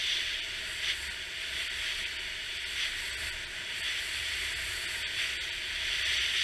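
Skis sliding downhill over packed snow: a steady hiss that swells and eases every few seconds, with wind rumbling on the microphone.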